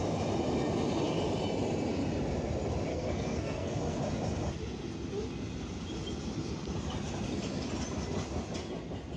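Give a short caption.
Freight train cars rolling past with a steady rumble and wheels clacking over the rail joints.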